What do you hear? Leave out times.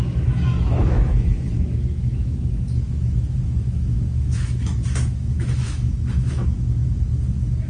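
A steady low rumble.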